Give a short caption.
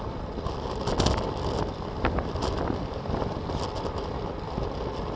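Wind and road noise of a moving bicycle, recorded from a camera riding on it, with a few sharp clicks and rattles.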